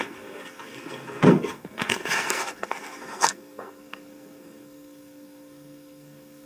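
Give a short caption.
A few knocks and a brief rustle.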